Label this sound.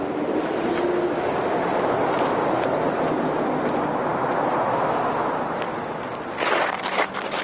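footsteps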